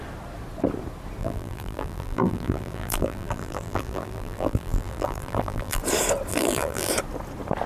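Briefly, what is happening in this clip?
Close-up chewing and biting of a mouthful of food eaten by hand, in scattered short clicks and wet mouth sounds, with the scrape of fingers gathering leftovers across a wooden plate.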